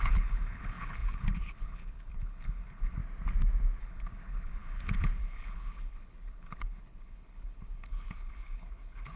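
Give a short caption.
Skis scraping and hissing over packed snow, swelling with each turn, heard through a helmet-mounted camera. Low wind rumble on the microphone runs underneath, with scattered knocks from bumps in the snow.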